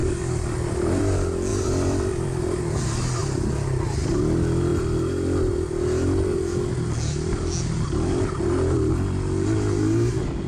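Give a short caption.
Youth peewee-class dirt bike engine ridden hard, its pitch rising and falling again and again as the throttle opens and closes over the rough trail.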